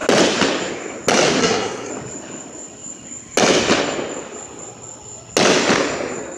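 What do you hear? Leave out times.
Aerial fireworks bursting overhead.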